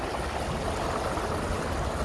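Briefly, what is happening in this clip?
Steady wash of water along the hull of a cruising boat under way on the canal.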